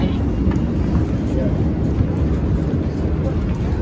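Steady low rumble of background noise with faint, indistinct voices of people talking.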